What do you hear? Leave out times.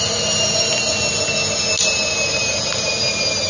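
A folding black fidget cube clicking as its hinged blocks are flipped and snapped together by hand.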